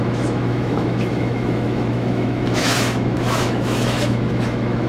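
A steady low machine hum with a faint high whine, and three short swishing noises in quick succession about three seconds in.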